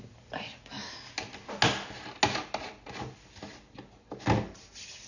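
Scattered knocks and clunks of things being handled around a kitchen counter, with a louder thump near the end.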